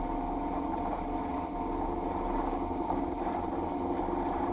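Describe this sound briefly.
Motorboat running at speed across a lake: a steady engine hum over the rush of water and wind along the hull.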